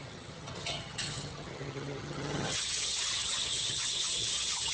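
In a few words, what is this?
hose spray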